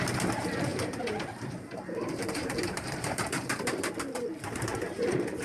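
Domestic pigeons cooing in a loft, with a run of sharp taps and clicks, densest from about two and a half to four and a half seconds in.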